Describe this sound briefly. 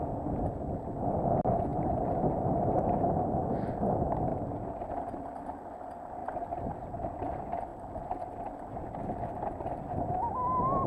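Mountain bike rolling fast down a dirt singletrack: wind buffeting the microphone over tyre rumble, with a few sharp clacks from the bike over bumps. The noise swells and dips as the speed changes.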